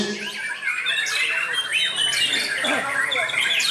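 Several caged white-rumped shamas (murai batu) singing at once: a dense, overlapping run of quick whistles, chirps and trills.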